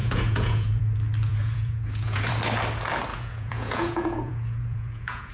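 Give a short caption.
Mallet tapping a screwdriver used as a drift, driving the timing-chain sprocket onto a V6 engine's snout, a tight fit.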